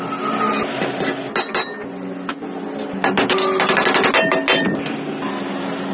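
Sharp metal taps as a gear is driven into the wood planer's gearbox housing with a socket, a fast run of a dozen or so taps about three seconds in, over a steady low hum.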